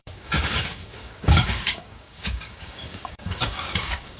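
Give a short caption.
Irregular knocks, thuds and rustling as animals move about on straw in a wooden barn.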